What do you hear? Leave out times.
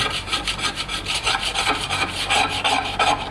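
Rapid rasping, rubbing strokes of abrasive hand work.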